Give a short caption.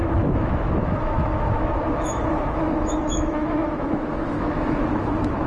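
Steady road noise of riding an electric fat-tire bike on a city street.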